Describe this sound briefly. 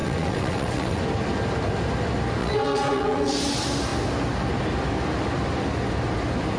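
Indonesian CC 206 diesel-electric locomotives running steadily.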